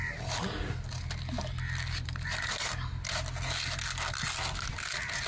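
Aluminium foil crinkling and tearing as a foil parcel of grilled fish is pulled open by hand: irregular crackles and rips, with one sharp crackle about three seconds in.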